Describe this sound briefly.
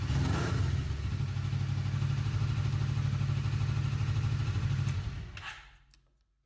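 Suzuki GSX250R parallel-twin engine breathing through an Arrow Pro Race exhaust, run indoors.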